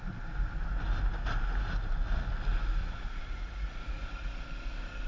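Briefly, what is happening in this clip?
A vehicle's engine running steadily under wind buffeting the microphone, as on a moving vehicle.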